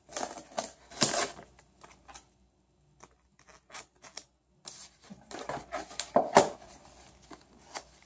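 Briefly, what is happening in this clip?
Paper crinkling and rustling in irregular bursts as folded kraft-paper takeout boxes are unsealed and pulled open by hand, their sticker seals torn loose.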